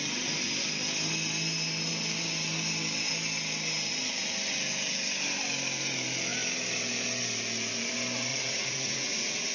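Semi truck's diesel engine running flat out under heavy load as it pulls a weight sled. Its note drops in pitch about halfway through as the engine is dragged down.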